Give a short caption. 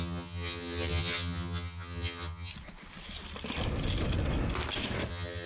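Concrete slab and wooden plank being shifted by gloved hands over loose brick rubble.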